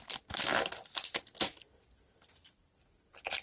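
Foil trading-card pack being torn open and crinkled by hand, a dense crackle for about two seconds, then two brief rustles of handled cards near the end.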